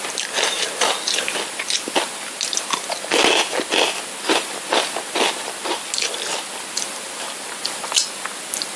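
Crisp Calbee Jagabee potato sticks being bitten and chewed close to the microphone: a run of irregular, sharp crunches, the loudest about three seconds in.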